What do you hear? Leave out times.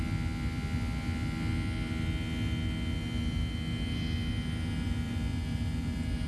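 A passenger airplane's engines heard inside the cabin as it climbs just after takeoff.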